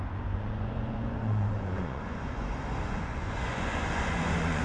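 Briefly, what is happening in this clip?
Emergency vehicle sirens on a busy road.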